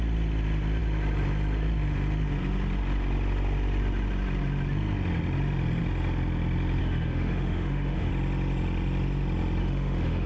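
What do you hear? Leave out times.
Yamaha YZF-R6 motorcycle's inline-four engine running at low speed in traffic.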